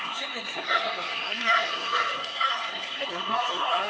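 Layered, overlapping voices fading in from silence, some holding long notes, as the quiet opening of a dance piece's soundtrack.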